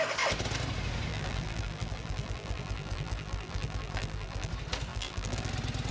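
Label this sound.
motorcycle engine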